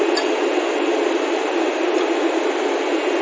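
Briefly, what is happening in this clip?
A steady whooshing hum from a WAP-7 electric locomotive standing coupled to a coach, with a few faint light clicks spread through it.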